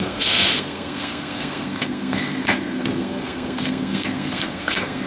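Light dry-brush strokes of a flat paintbrush rubbing over a polyester frame: a short bristle swish about half a second in, then soft scratching and scattered small ticks of the brush against the frame.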